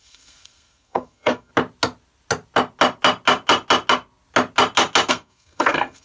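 Small hammer tapping a pin into a brass box hinge clamped in a metal vise: about seventeen quick, light metallic taps in three runs at about four a second, starting about a second in, then a brief scraping sound near the end.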